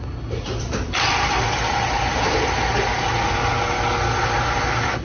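Coca-Cola pouring from a soda fountain valve into a paper cup: a steady fizzing hiss that starts suddenly about a second in and cuts off near the end, over a low hum.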